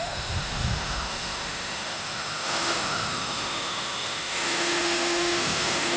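Electric drill with a paddle mixer running, stirring thick epoxy self-levelling base in a plastic bucket. The motor whine speeds up twice: the first time it falls back, and the second time it holds a louder, steady speed.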